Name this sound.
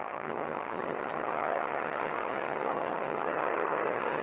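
jet fighter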